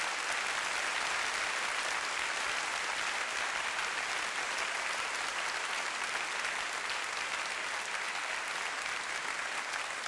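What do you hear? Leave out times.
Live concert audience applauding.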